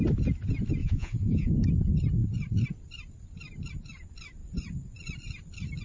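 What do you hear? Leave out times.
Birds calling from the wetland.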